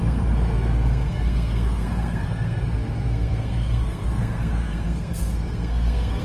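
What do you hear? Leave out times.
East Midlands Railway Class 222 Meridian diesel multiple unit running into the platform, its underfloor diesel engines humming steadily as it approaches.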